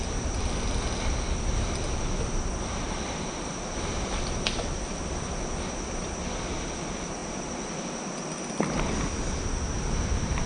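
Steady high-pitched drone of insects singing in the trees, over a low rumbling noise that dips in the middle and comes back louder near the end, with a couple of short knocks.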